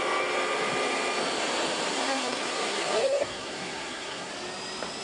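Electric magnetic-base drill's motor running steadily against a steel girder, then dropping suddenly to a quieter level about three and a half seconds in.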